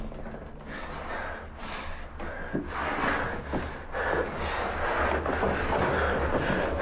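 A man gasping and breathing hard in quick, noisy breaths as he comes out of a hypnotic trance, over a steady low hum.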